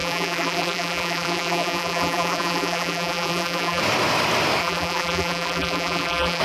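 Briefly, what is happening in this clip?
Torrential monsoon rain pouring down, with runoff sheeting off the roof edge onto a concrete courtyard.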